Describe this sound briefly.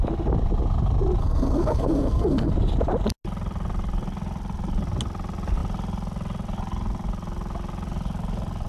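Small sailboat's outboard motor running steadily under way, with water rushing and splashing along the hull.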